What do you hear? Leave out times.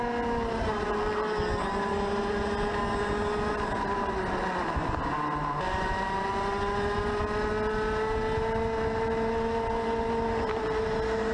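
Onboard sound of a two-stroke racing kart engine running hard.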